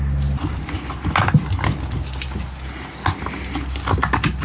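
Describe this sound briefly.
Irregular light clicks and taps, with a few sharper knocks, of a screwdriver and gloved hands working a greasy CV axle joint as its cut rubber boot is pulled away.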